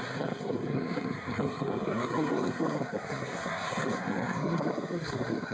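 SAB Goblin 770 electric RC helicopter in flight: the whine of its motor and rotor drive, with several tones rising and falling in pitch as the rotor speed changes, over the rush of the rotor blades.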